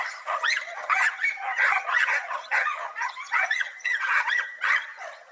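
A pack of leashed hunting dogs barking and yelping all at once, many short overlapping barks and high yips with no pause.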